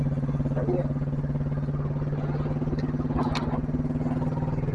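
Royal Enfield Bullet's single-cylinder engine running steadily as the motorcycle cruises at an even speed, with an even, rapid firing pulse and wind and road noise.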